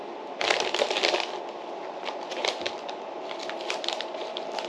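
Crisp crunching and crackling of Koikeya potato chips being eaten by hand. The foil chip bag crinkles as it is picked up, with a dense burst of crackling about a second in and scattered crunches after.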